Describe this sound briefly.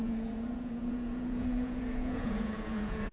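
WTCC touring race cars running on track in qualifying, engine pitch rising and falling through gear changes as cars pass.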